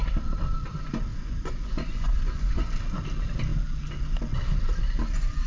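Mountain coaster cart rolling fast down its steel rail track: a steady low rumble from the wheels, with irregular clacks and knocks as they run over the track.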